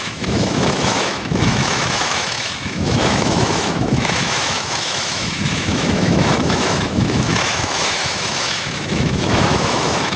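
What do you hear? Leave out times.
Wind rushing over the microphone of a camera carried by a downhill skier, with the hiss and scrape of skis on snow.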